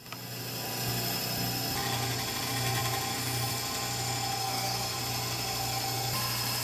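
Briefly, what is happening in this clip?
DeWalt quick-release bar clamps clicking as they are undone.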